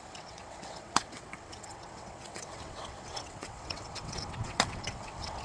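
Quarter Horse colt's hooves beating on the soft sand of a round pen as it trots and lopes, with scattered small clicks and two sharp, louder clicks, one about a second in and one about four and a half seconds in.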